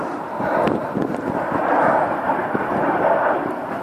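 Avro Vulcan XH558's four Rolls-Royce Olympus turbojets giving a loud, steady rumble as the delta-wing bomber flies past.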